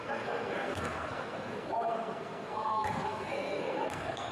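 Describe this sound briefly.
A basketball bouncing a few times on a hardwood gym floor as a free-throw shooter dribbles before his shot, each bounce a sharp knock with the echo of a large hall, over chatter from voices in the gym.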